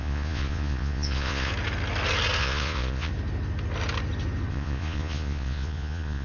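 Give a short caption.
Chevy truck engine idling steadily with a low drone.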